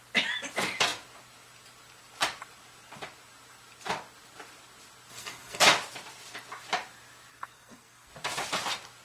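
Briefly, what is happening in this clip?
Brown paper bag crinkling and rustling in irregular bursts with pauses, as kittens paw at it and climb on and into it.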